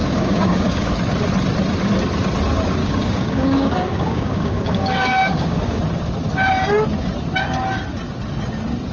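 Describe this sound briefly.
Small diesel locomotive engine running steadily as it hauls open passenger cars past on a narrow-gauge track, fading as it moves away.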